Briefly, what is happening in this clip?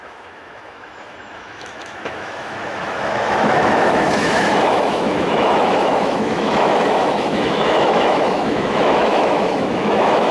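A locomotive-hauled passenger train, led by a red electric locomotive, approaches and passes at speed close to the track. Its wheels click over the rail at an even rhythm.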